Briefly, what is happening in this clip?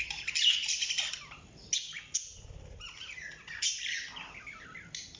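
Budgerigars chirping and warbling in quick, overlapping chatter, with short pauses, plus a few brief low thumps.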